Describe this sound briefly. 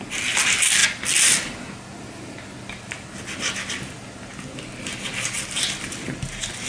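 Fillet knife cutting and scraping through a croaker fillet on a plastic cutting board, flaying the meat off the skin.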